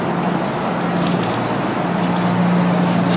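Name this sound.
engine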